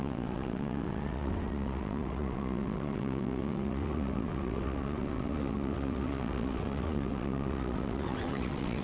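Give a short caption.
Rental go-kart engine running at racing pace, heard from the driver's seat, its pitch rising and falling gently with the revs through the corners.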